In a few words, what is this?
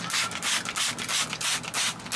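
scrub brush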